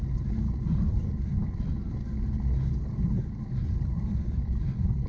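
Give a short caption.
Steady low rumble of a cyclocross bike riding over rough ground, with wind buffeting the microphone.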